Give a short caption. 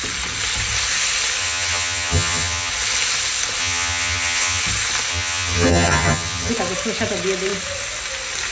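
Potato wedges and tomato slices sizzling steadily as they fry with spices in oil in a frying pan, the masala being fried down.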